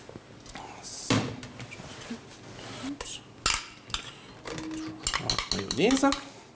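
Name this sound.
kitchen utensils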